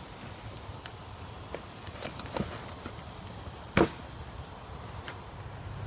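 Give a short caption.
Steady high-pitched drone of insects in summer woods, with a few sharp clicks and knocks of camping gear being handled.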